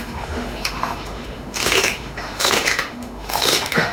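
Raw celery stalk being bitten and chewed. Quieter chewing first, then loud crisp crunches about once a second from about two seconds in.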